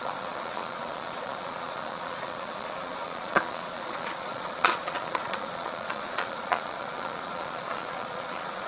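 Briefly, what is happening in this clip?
Scattered clicks and knocks of gloved hands packing up and closing a small aluminium equipment case under a sink, over a steady machine hum.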